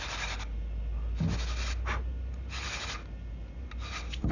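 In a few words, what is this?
sanding block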